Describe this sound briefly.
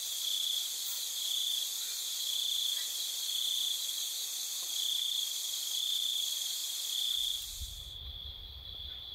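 Night insects calling in forest.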